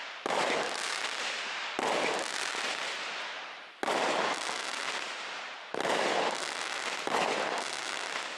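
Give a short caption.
A Cube Fireworks Rampage 25-shot barrage cake firing shot after shot.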